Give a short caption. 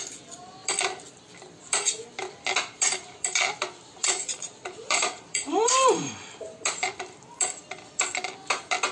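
Metal fork and spoon clinking and scraping against a ceramic plate as instant noodles are stirred into their sauce, in a rapid, irregular run of clinks.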